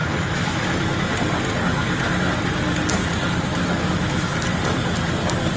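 A farm tractor's engine running steadily as it drives along, with a fast, even pulse. A few faint clicks come near the end.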